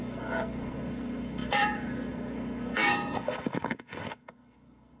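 Thin stainless steel grill panels clanking as they are fitted together: two sharp metallic clangs with a brief ring, under two seconds in and again about a second later, followed by a short rattle of lighter knocks.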